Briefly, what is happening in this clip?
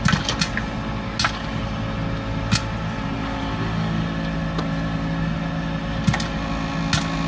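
Popcorn kernels popping in an electric stir-cooker under a clear plastic lid: scattered sharp pops, a few close together, over the cooker's steady running hum. Popping has only begun, with most kernels still unpopped.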